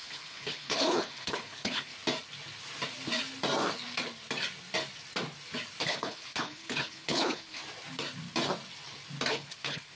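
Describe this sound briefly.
Metal spatula scraping and clinking against a wok in quick, irregular strokes as sliced onion, tomato and red bell pepper are stir-fried, over a light sizzle.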